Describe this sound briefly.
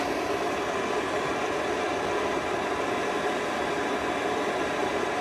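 Handheld gas torch flame burning steadily on an oxygen sensor's tip, heating the sensor to operating temperature so it reads despite its failed heater circuit.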